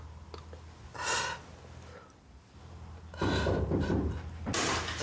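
A woman crying: a gasping breath about a second in, then sobs that grow louder in the last two seconds, with a sharp gasp near the end.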